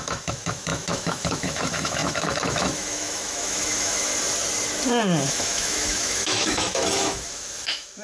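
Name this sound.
stirring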